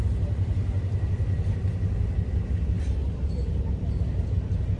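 Steady low rumble of a cruise boat's engine under way.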